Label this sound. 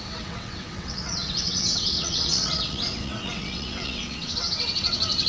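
bird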